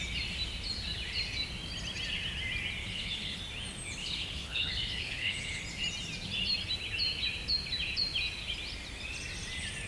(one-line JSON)
{"title": "Unnamed Road, Taunusstein, Deutschland - Märzcamp 2019", "date": "2019-03-24 05:42:00", "description": "Frühmorgendliche Vogelstimmen in der Nähes der Quelle der Walluf", "latitude": "50.10", "longitude": "8.12", "altitude": "450", "timezone": "Europe/Berlin"}